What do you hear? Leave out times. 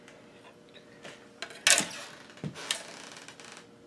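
Handling noises on a workbench: light rustling and scraping.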